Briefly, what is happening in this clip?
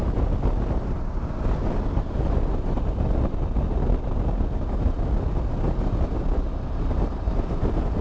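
Steady wind buffeting the microphone over the drone of a Yamaha Super Ténéré's parallel-twin engine and tyres, cruising at highway speed.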